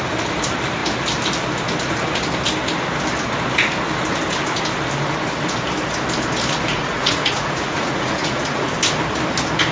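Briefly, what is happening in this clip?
Steady rain falling on a wet wooden deck and paved patio: an even hiss with scattered louder ticks of single drops, a few of them sharp.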